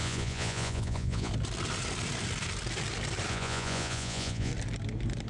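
Plastic bags of frozen chips crinkling and rustling as a hand sorts through them, over a steady low hum.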